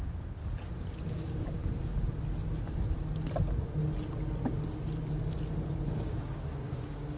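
Canoe paddling on calm water: paddle strokes with a few light knocks and drips, over a low rumble of wind on the microphone.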